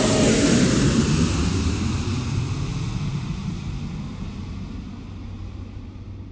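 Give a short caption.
Jet airliner roar, a rumble and hiss that slowly fades away as the plane recedes.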